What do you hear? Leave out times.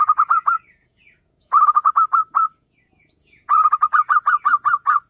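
Zebra dove (perkutut) calling over and over.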